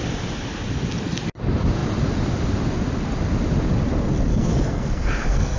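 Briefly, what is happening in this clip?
Wind buffeting the microphone over the steady wash of surf breaking on the beach.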